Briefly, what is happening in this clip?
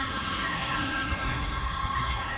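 Raptor 50 Titan nitro RC helicopter flying: its two-stroke glow engine and rotors whine steadily, the pitch gliding up and down as the helicopter moves about. Strong wind gusts rumble on the microphone underneath.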